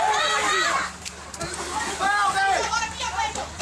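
Excited high-pitched shouting and yelling from a group of young people, in bursts near the start and again about two to three seconds in, over a faint steady hum.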